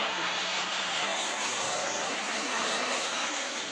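A Boeing 777-236(ER) airliner's twin GE90 turbofan engines at approach power, the jet passing low overhead. The engine noise stays loud and steady throughout.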